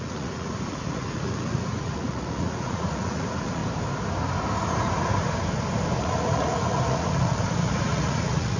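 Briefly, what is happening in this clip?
A motor vehicle's engine rumbling as it passes nearby.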